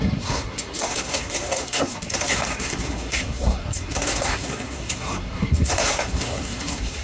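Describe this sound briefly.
A bulldog working a foot-pedal dog water fountain: irregular clacks and splatters as the plastic pedal is pressed and the dog snaps at the spurting water, over a low rumble.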